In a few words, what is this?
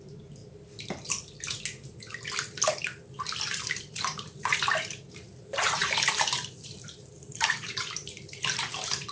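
splashing water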